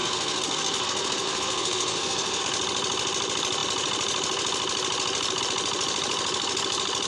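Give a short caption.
An engine running steadily: a constant, even drone.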